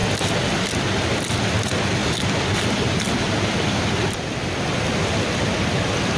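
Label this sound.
pepper grinder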